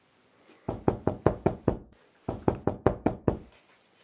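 Rapid knocking on a door: two runs of about six quick knocks each, with a short pause between them.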